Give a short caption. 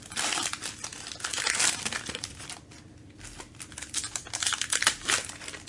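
Plastic trading-card pack wrappers crinkling and tearing as packs are ripped open by hand, in irregular bursts.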